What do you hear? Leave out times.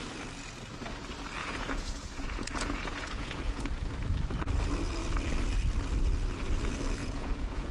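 2021 Santa Cruz 5010 mountain bike ridden along a dirt trail: tyres rolling over dirt and rock, with frequent sharp knocks and rattles from the bike over bumps.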